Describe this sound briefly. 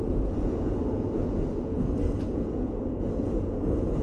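Keihan 2200 series electric train heard from inside the car while running through a tunnel: a steady rumble of wheels on rail with motor hum.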